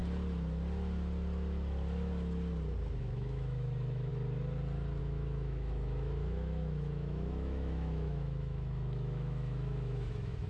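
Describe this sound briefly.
Side-by-side UTV engine running on the trail, its pitch rising and falling with the throttle.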